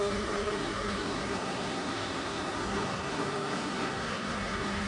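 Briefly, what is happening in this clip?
Kitfox IV floatplane's Rotax engine and propeller running steadily at high power after a full-throttle takeoff, heard from inside the cockpit.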